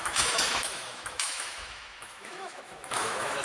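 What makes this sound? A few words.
table tennis ball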